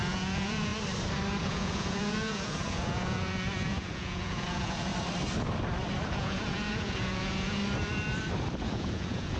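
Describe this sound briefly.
Go-kart engine at full race pace, its pitch rising as it accelerates out of corners and dropping off into the next bend several times over, with rushing wind noise on the onboard microphone.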